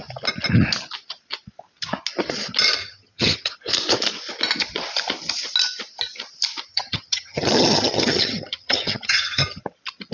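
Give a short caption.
A person eating: chewing and smacking on mouthfuls of rice and chili peppers, with a metal spoon clinking and scraping on a ceramic plate. The sounds come as irregular short clicks and wet mouth noises.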